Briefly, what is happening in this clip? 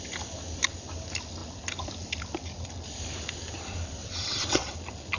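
Close-up eating sounds: chewing grilled clams, with frequent light clicks of chopsticks and a spoon against clam shells and the wire grill, over a steady hiss and a low hum.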